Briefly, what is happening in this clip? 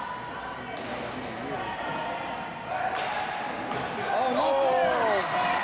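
Roller hockey play echoing in an arena: sharp clacks of sticks on the puck and the boards, and short squeaks from skates on the plastic rink floor, with voices in the hall.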